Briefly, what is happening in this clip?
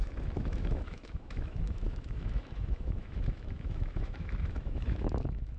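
Wind buffeting a chest-mounted action camera's microphone as a mountain bike speeds down a dirt trail, mixed with tyre rumble and scattered clicks and rattles from the bike.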